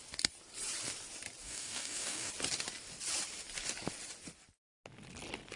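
Rustling and crackling of someone moving through forest grass and undergrowth, with a few sharp handling clicks. About three-quarters of the way through the sound drops out to dead silence for a moment, then the rustling resumes faintly.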